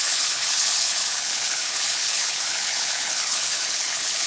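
Thin-sliced chicken frying in oil in a hot pan: a steady sizzling hiss.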